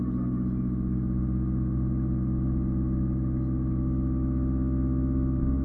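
Off-road 4x4 vehicle's engine running at steady revs, a low, even drone with no change in pitch.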